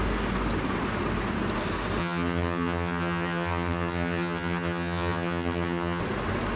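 Sliced onions and green chillies sizzling steadily in hot oil and ghee in a steel pot while ginger-garlic paste is spooned in.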